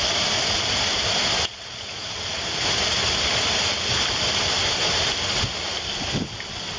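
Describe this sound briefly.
Loud, steady rushing of waterfalls and a stream swollen by heavy autumn rain. The sound changes abruptly several times as the water source changes.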